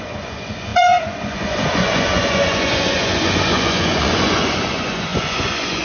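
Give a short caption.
Freight train passing close at speed.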